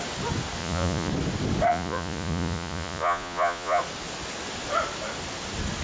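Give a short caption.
A dog barking.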